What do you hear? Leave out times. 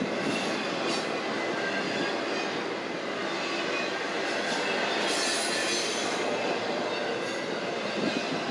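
Intermodal freight train's trailer flatcars and double-stack container well cars rolling past close by: steady rumble of steel wheels on rail, with high thin wheel squeal and a few short knocks.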